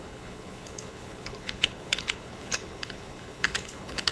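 Computer keyboard keys being pressed in short scattered clusters of clicks, with a faint steady hum underneath.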